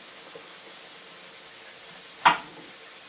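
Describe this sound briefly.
Chicken sizzling in a hot wok.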